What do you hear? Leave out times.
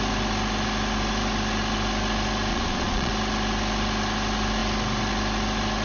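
Steady hum of running workbench machinery, made of several even tones.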